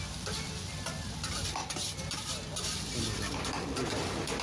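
Egg and vegetables sizzling steadily on a hibachi teppanyaki griddle, with irregular sharp clacks and scrapes of the chef's metal spatula and knife on the steel plate.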